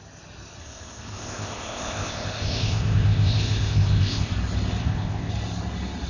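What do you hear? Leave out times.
Blizzard wind gusting.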